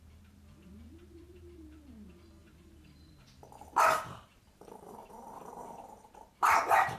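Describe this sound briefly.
French bulldog barking in bouts of sharp single barks, about twenty in all, with low growling between them.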